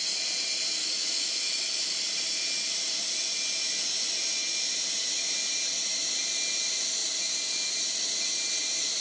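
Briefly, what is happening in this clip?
ATC CNC router running: a steady whirring hiss.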